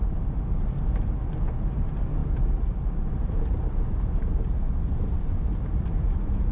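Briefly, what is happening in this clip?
A moving car's engine and road noise heard from inside the cabin: a loud, steady low rumble, with a faint engine hum that drifts up and down in pitch as the car speeds up and slows in traffic.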